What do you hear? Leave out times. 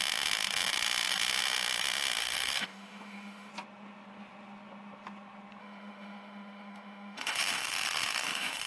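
Wire-feed welder arc running as a steel wear rod is welded onto a snowmobile ski.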